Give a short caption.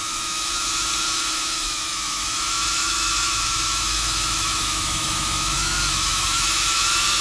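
Flywoo Flylens 85 FPV drone flying on four-bladed Gemfan Hulkie props: a steady whine of motors and props that wavers gently in pitch as it manoeuvres.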